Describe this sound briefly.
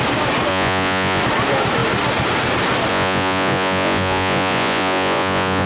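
Sea waves breaking and washing up a sandy beach: a steady rushing noise, with faint voices of people in the background.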